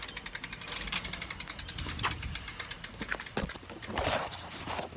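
Bicycle freewheel hub ticking rapidly as the wheel coasts, fading over the first couple of seconds. After it come a few knocks, the loudest about three and a half seconds in, as the phone is handled on its bungee-cord mount on the bike.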